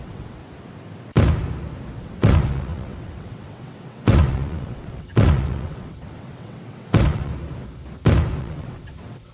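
Soloed atmospheric kick drum playing back from a mix session with Soundtoys Decapitator saturation on it. Six hits fall in pairs about a second apart, each with a long fading tail.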